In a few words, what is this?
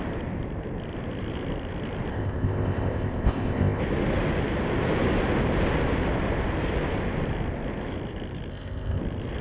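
model airplane motor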